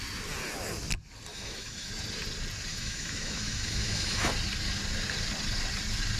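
A single sharp click about a second in, over a steady low background hiss and rumble, with a fainter tick later on.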